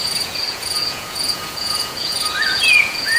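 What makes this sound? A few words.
insect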